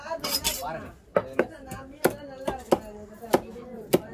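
Heavy cleaver chopping a black koduva fish into steaks on a wooden log chopping block: a run of about seven sharp chops starting about a second in, each followed by a brief ringing tone.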